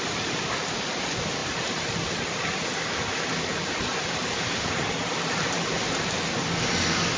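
Heavy thunderstorm downpour falling steadily, a dense, even hiss of rain.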